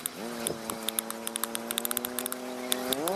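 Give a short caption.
Knife cutting small pieces of partridge meat against a wooden tree stump: a run of sharp clicks and taps of the blade on the wood.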